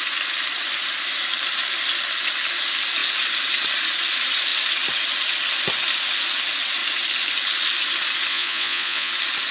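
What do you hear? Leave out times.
Chicken breast searing in a cast iron skillet on a camp stove: a steady sizzle.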